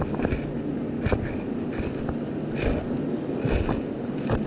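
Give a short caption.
Muffled underwater scraping and crackling from a GoPro taped to a magnet fishing magnet as it is dragged along the riverbed, heard through the camera's waterproof case. Dense sharp clicks run over a steady dull rumble.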